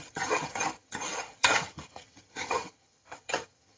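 A spatula stirring and scraping onions and capsicum around a frying pan: a quick, uneven series of short scraping strokes, about two or three a second, easing off a little near the end.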